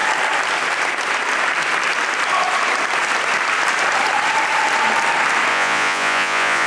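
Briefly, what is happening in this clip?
A large audience applauding, with steady, dense clapping that keeps going without a break.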